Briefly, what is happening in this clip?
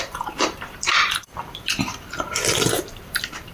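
Close-up eating sounds: crisp crunching bites and chewing of raw water spinach stems, with a few longer noisy spells of slurping noodle soup.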